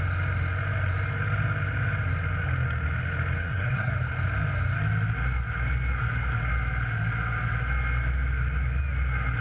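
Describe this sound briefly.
Yamaha YXZ1000R side-by-side's three-cylinder engine running steadily at trail speed, heard from inside the cab, with small rises and falls as the throttle changes.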